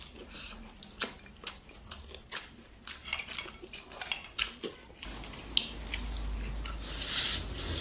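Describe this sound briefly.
Someone eating stir-fried duck: chopsticks clicking and scraping against a bowl, with chewing and biting on the bony duck pieces.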